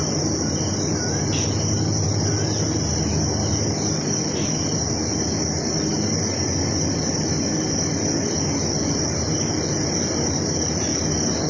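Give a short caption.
Crickets trilling in a steady, unbroken high-pitched chorus over a low, even background rumble.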